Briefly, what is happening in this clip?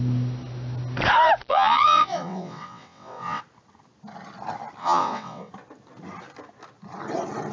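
A steady low hum.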